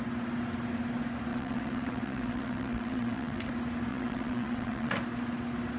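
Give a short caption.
Steady machinery hum with a constant low tone, broken by a few sharp clicks or knocks.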